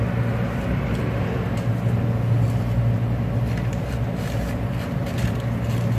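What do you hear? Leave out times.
Steady low mechanical hum with a constant hiss, like a running fan or household appliance.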